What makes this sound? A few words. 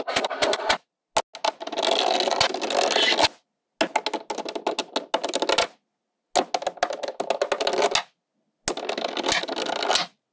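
magnetic balls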